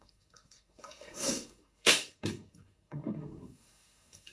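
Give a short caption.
A woman sniffling and breathing unsteadily, as in quiet crying: about six short sniffs and breaths, a couple with a brief voiced catch, separated by quiet gaps.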